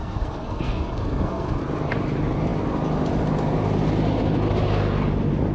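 A car engine approaching and growing louder from about two and a half seconds in, over a steady low rumble from riding on the road.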